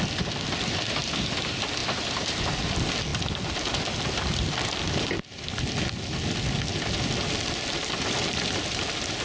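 Steady rain falling, an even noise that cuts out for an instant about halfway through.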